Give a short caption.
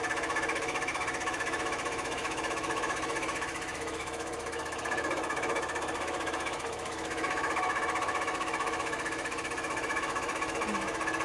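PS Wood electric scroll saw with a Super Sharp #5 blade running steadily, the blade stroking up and down as it cuts through a block of pine.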